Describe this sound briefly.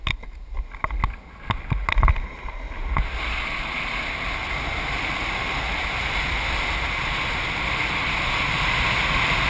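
Longboard rolling fast down a steep asphalt hill: the steady rush of wind on the microphone and the roar of the wheels on the road, growing slowly louder as speed builds.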